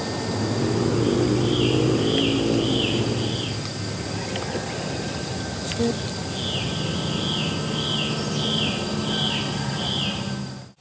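Evening forest ambience: a small bird or insect gives short chirps, about two a second, in two runs (four, then seven), over a steady high-pitched drone of insects.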